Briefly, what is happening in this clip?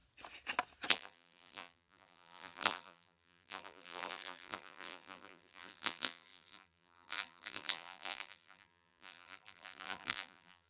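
Handling noise from plastic doll toys being moved about: irregular clicks, taps and knocks with some rustling.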